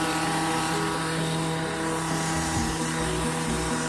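Gas string trimmer (weed eater) engine running steadily at a high, unchanging speed.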